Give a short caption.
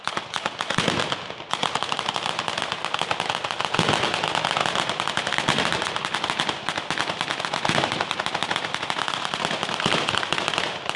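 Italian firework batteria: chains of firecrackers going off in a dense, rapid, unbroken barrage of sharp bangs like machine-gun fire. It starts suddenly, and a heavier, deeper blast comes just before it cuts off.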